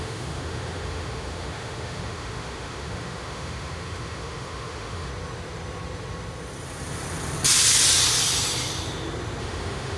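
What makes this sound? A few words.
commuter train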